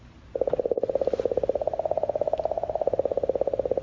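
Sonified recording of comet 67P/Churyumov–Gerasimenko's magnetic oscillations from the Rosetta spacecraft: a rapid, even train of mid-pitched popping pulses, like a woodpecker, starting about half a second in.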